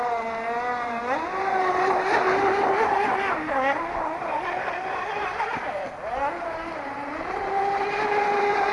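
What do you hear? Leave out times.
RC power boat's motor whining as the boat runs across the water.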